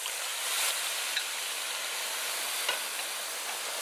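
Steady sizzling from brown sugar melted and caramelizing in a hot pot, as a wooden spoon stirs it and raw pork cubes go in, with a couple of light knocks.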